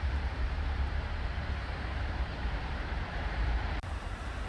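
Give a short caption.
Steady low rumble of wind buffeting the microphone outdoors.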